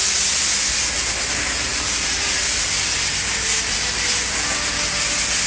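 Shotcrete spraying: a loud, steady hiss of compressed air and concrete blasting from the spray nozzle, over a low, steady hum from the machine.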